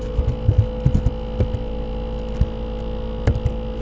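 Steady electrical mains hum, with a few scattered clicks of computer keys. The sharpest click comes about three and a half seconds in.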